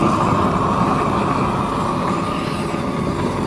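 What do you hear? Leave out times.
Propane roofing torch running with a steady rushing flame as it heat-shrinks plastic sheeting.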